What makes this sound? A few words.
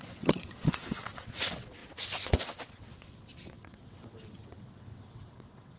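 footsteps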